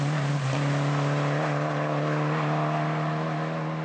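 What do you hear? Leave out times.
Rally car engine heard from inside the cockpit, running hard at high revs, its pitch stepping down a few times as the driver shifts or brakes. Two surges of rushing tyre and road noise come over it.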